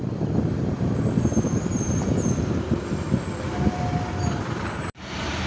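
Steady rumble of a motorcycle ride in road traffic: the bike's engine and road noise, following a van and buses. The sound drops out for an instant about five seconds in.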